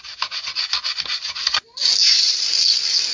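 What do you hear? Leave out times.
A toothbrush scrubbing a foam-covered rusty metal mouse trap part in quick scraping strokes.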